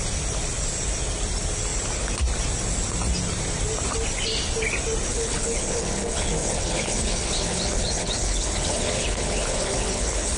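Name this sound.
insects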